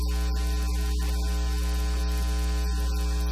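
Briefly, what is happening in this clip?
Steady electrical mains hum, a low buzz with many overtones, at a constant level throughout.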